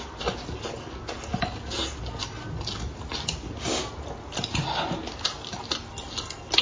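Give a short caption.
Eating sounds: chopsticks clicking and tapping against a ceramic bowl, mixed with the chewing of rice-flour-coated pork. The clicks come irregularly throughout, with a few louder knocks.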